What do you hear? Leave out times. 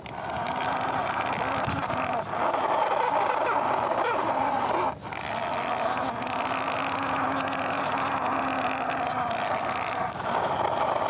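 Plastic toy vehicles pushed by hand through sand on concrete: a continuous gritty scraping and rolling of the plastic wheels and bodies over the grit.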